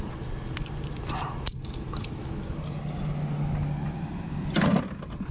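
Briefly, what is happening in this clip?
Hand tools clicking and snapping while the insulation is stripped off a ground wire: a series of short sharp clicks.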